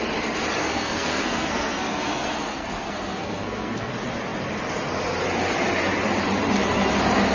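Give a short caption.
City street traffic.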